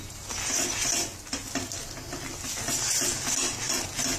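A spatula stirring and scraping thick, bubbling jaggery syrup in a wok-shaped pan, making irregular soft knocks and sticky scrapes. The jaggery is being cooked down for sesame brittle and has not yet reached its setting stage.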